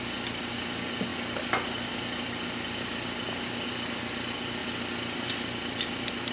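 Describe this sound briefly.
Steady machine hum of a running mask aligner with its mercury arc lamp and lamp power supply.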